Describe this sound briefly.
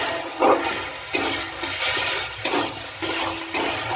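Onion, ginger and garlic paste with ground spices sizzling in oil in a metal kadai while it is sautéed, with a flat metal spatula scraping and knocking against the pan in irregular strokes, some leaving a brief metallic ring.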